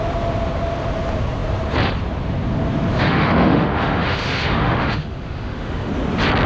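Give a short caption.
Wind rushing over the camera's microphone in canopy flight under an open parachute, swelling into louder gusts several times.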